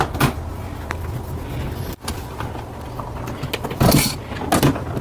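Clicks and metallic clinks from a plastic wall-switch cover plate and its screws being taken off a three-gang light switch. Two louder knocks come about three and a half and four and a half seconds in, as the hand works at the switches in the box.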